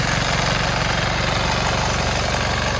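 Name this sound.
engine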